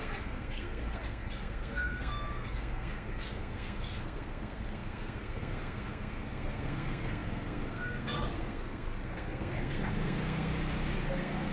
Guangfu Rd., 大漢村 Hualien County - In front of the convenience store
In front of the convenience store, In the street, Traffic Sound, The weather is very hot
Binaural recordings